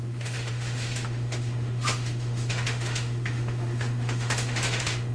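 Sheets of paper being crumpled and unfolded in the hands: irregular bursts of crackling rustle, over a steady low electrical hum.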